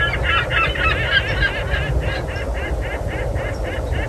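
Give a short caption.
A string of repeated bird calls.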